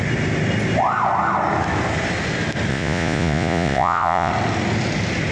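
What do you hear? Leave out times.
Close street traffic: motorcycle tricycles and jeepneys running past, a steady dense engine and road noise.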